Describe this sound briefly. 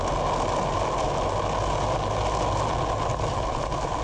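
Heavy downpour drumming steadily on a car's roof and windshield, heard from inside the moving car along with tyre noise on the flooded road.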